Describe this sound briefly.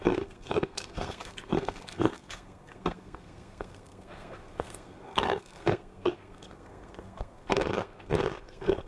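Chunks of crushed ice being bitten and chewed close to a lapel microphone.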